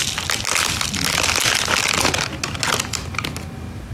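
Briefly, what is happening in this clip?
A foil packet of salmon furikake crinkles and rattles as it is shaken out over rice.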